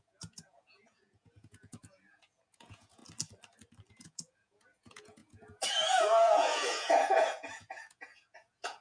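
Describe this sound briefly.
Keystrokes and short runs of typing on a computer keyboard as a text message is entered.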